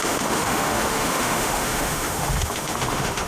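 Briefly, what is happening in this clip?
Water rushing and splashing along the hull of a Hunter Passage 42 sailboat under way in choppy sea, heard as a steady wash.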